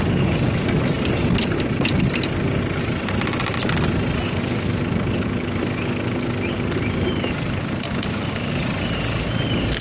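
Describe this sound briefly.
A steady low motor hum under wind on the microphone, with scattered clicks and rattles of fishing tackle being handled and small birds chirping.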